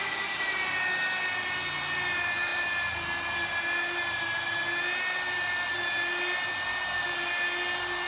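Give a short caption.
Handheld electric rotary polisher running steadily with a foam pad pressed on a car's painted bonnet, working in polishing compound.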